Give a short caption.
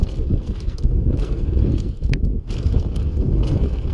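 Mountain bike running fast down a rocky gravel trail: a continuous clattering rattle of tyres and frame over loose stones, with wind buffeting the on-board camera microphone.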